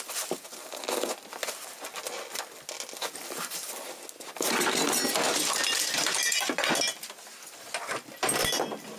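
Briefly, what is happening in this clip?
Hard objects clattering, clinking and knocking as they are shoved about and knocked to the floor.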